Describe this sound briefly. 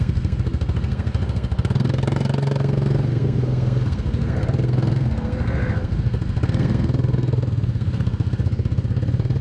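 ATV engine revving hard and running under load as the quad plows through a deep water-filled mud hole.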